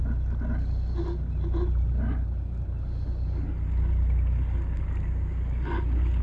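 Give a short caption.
Steady low rumble of a fishing boat at sea, its engine and wind on the microphone, with scattered short clicks and knocks throughout.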